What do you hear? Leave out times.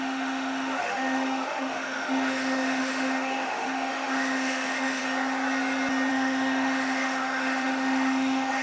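Vitek hair dryer with a round brush attachment running steadily, a rush of blown air over a constant hum from its motor.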